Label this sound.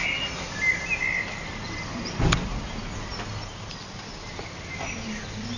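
bird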